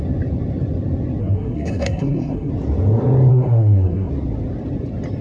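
Car engine and road noise heard from inside the cabin while driving slowly, with the engine note rising and falling briefly about two and a half seconds in. A short click sounds about one and a half seconds in.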